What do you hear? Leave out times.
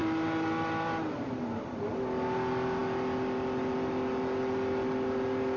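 Car engine accelerating up through the gears.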